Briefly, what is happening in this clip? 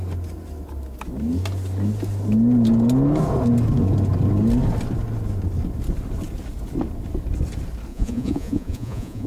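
Ford Fiesta ST's 1.6-litre turbocharged four-cylinder engine pulling up a dirt road, heard from inside the cabin. The engine note rises in pitch several times and drops back between, over steady tyre and gravel noise with scattered small clicks.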